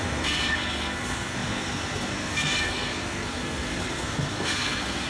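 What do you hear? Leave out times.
Woodmaster WM-2000BI automatic dowel machine cycling as it drills, injects glue and drives wooden dowels, over steady workshop machinery noise.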